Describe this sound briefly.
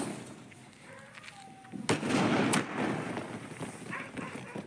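Aerial fireworks bursting overhead.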